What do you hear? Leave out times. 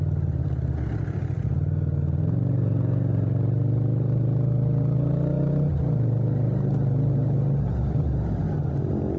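Yamaha MT-07's 689 cc parallel-twin engine heard from the rider's seat.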